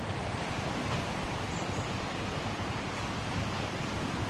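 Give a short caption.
Steady, even wash of ocean surf and wind.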